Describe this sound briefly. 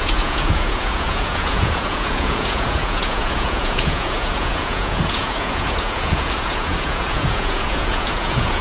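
Heavy rain falling steadily.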